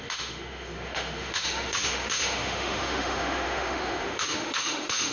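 A hammer tapping on a small metal part: eight sharp metallic strikes in two groups, five in the first half and three near the end, over a steady hiss that swells between them.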